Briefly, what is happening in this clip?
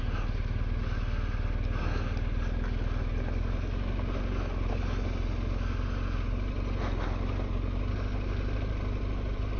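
BMW R1250GS Adventure's boxer-twin engine running steadily at trail pace, with a few sharp knocks scattered through.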